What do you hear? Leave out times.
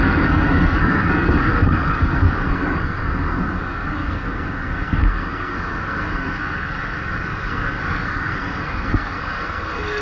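Wind rushing over a helmet-mounted action camera's microphone, together with the motorcycle's engine and road noise while riding.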